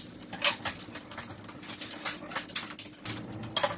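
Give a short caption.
Scattered light clicks and taps of window grid bars and a roll of weather-seal strip being handled and set down on a glass pane.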